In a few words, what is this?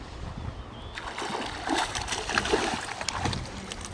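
fish splashing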